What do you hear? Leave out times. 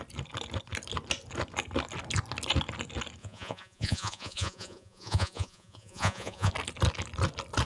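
Close-miked chewing and crunching of grilled mullet gizzard, with a few brief pauses between mouthfuls.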